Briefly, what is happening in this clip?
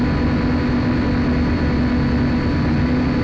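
Toy quadcopter drone's motors and propellers running with a loud, steady whirr close to the microphone.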